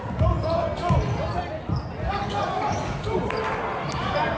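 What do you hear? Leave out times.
A basketball bouncing on a hardwood gym floor amid continuous spectator chatter and calls, echoing in a large gymnasium.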